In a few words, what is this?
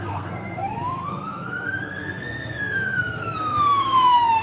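siren, race car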